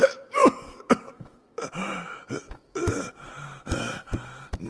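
A man's strained gasps, groans and coughs in short bursts: the laboured breathing of someone weak and struggling to move. A few soft knocks against wood come in between.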